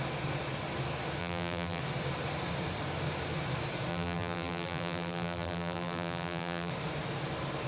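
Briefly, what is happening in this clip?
Airbus A320 jet engines at taxi power.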